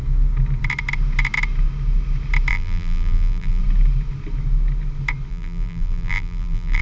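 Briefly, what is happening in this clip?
4x4 truck driving slowly over a rutted mud trail, its engine and drivetrain a steady low rumble, with a scattering of short sharp clicks and knocks as it jolts along.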